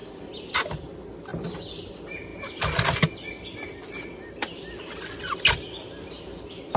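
Heads of cabbage handled and dropped into a plastic bucket: a run of dull thumps and leafy rustles, about six in all, the loudest cluster about two and a half seconds in.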